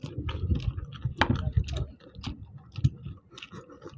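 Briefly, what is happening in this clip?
Two people eating chicken curry and rice with their hands: chewing, with many short clicks throughout.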